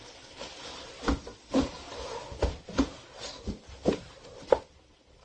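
A slotted spoon stirring chicken and ketchup in a pot: a few faint, scattered knocks and scrapes of the spoon against the pot. It falls silent near the end.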